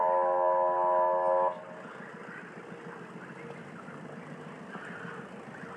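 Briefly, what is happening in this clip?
Police vehicle siren: a short steady horn blast.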